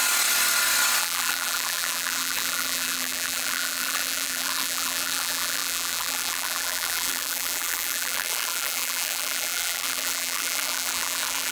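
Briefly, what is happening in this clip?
Cordless reciprocating saw cutting through the exhaust pipe at the muffler, a steady harsh rasp.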